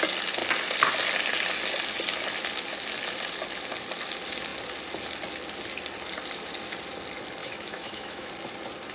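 Sautéed onions, curry leaves and dried red chillies sizzling in hot oil, stirred and scraped around the pot with a plastic slotted spatula. The sizzle is loudest at first and slowly dies down.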